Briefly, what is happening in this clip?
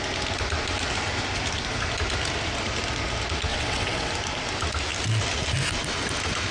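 Model double-stack container train running on layout track: a steady rolling rumble with fine clicking of the wheels over the rail joints.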